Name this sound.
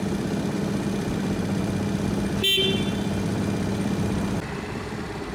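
scooter horn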